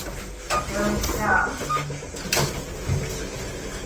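Low steady hum inside a lift car, with two light clicks and a few faint murmured words.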